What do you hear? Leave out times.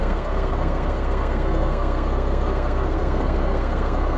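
MAN TGS 26.440 truck's diesel engine running while its hooklift's hydraulics move the arm.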